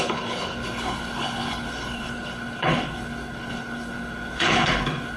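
A slotted skimmer knocking against a frying pan: three sharp knocks, one just after the start, one about two and a half seconds in and the loudest just before four and a half seconds in, over a faint steady hum.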